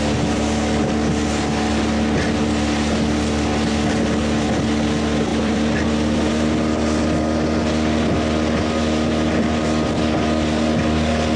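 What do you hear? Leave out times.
Motorboat engine running steadily at speed, a constant drone, under the rush of water and spray along the hull and wind on the microphone.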